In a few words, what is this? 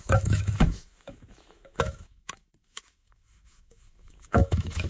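saw and logs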